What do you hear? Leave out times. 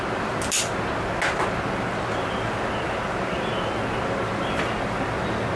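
Bonsai pruning scissors snipping twigs off a Ficus microcarpa bonsai.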